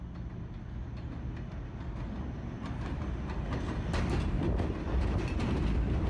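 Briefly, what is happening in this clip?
R160A-1 New York City subway train approaching on elevated track and passing close alongside the platform.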